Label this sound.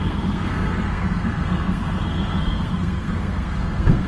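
ambient noise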